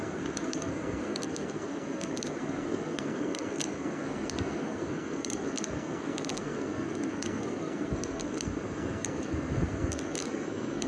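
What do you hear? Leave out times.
Raw basmati rice grains crunching as they are chewed: a quick, irregular run of small, sharp cracks over a steady low background noise.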